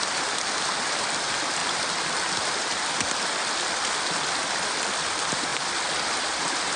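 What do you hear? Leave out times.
Small rocky woodland stream running steadily over stones.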